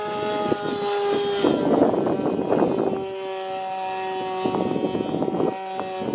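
Irvine 53 two-stroke nitro glow engine of a model aerobatic plane running at high revs in flight: a steady, high-pitched buzz that shifts slightly in pitch a few times as the plane manoeuvres. Bursts of wind noise on the microphone come and go.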